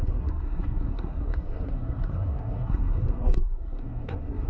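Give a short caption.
Steady low rumble of road and engine noise inside the cabin of a moving fifth-generation Toyota 4Runner.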